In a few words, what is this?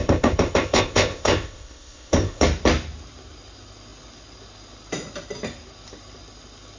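cooking pan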